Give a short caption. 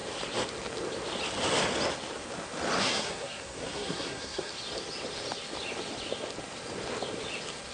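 Horse walking under a rider on soft arena dirt: muffled, irregular hoofbeats and light knocks.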